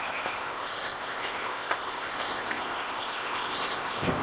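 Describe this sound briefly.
An insect calling.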